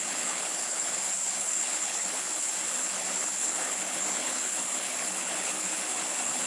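Lockheed C-130 Hercules' four Allison T56 turboprop engines running on the ground: a loud, even propeller drone with a steady high turbine whine over it.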